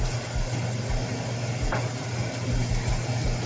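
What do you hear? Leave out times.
A pot of chili at the boil, bubbling and hissing over a steady low hum.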